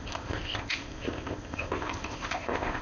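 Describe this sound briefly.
Close-miked eating sounds: chewing seaweed and noodles with small wet mouth clicks, and slurping broth from the rim of the bowl.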